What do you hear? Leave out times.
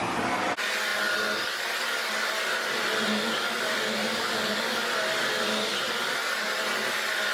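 Shark upright vacuum cleaner running on carpet, its pitch wavering as it is pushed back and forth.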